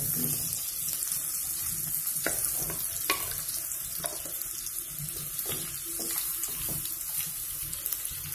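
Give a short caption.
Masala-coated fish shallow-frying in a little oil in a nonstick pan: a steady sizzle with scattered crackles and pops, and a few scrapes of the spatula against the pan.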